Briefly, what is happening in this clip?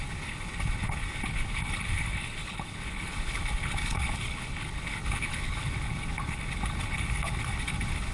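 Mountain bike rolling fast down a dry dirt trail: a steady low rumble of tyres and wind with frequent knocks and rattles as the bike goes over bumps, a few sharper jolts standing out.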